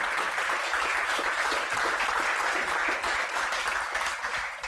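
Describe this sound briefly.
Audience applauding.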